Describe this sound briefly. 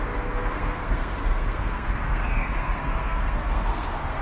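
Steam locomotive Speyerbach working toward the listener at a distance, its exhaust heard as a steady chuffing under a low rumble.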